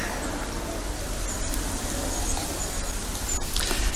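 Wind buffeting the microphone outdoors, a steady low rumble, with light handling noise from the camera held close and a faint click near the end.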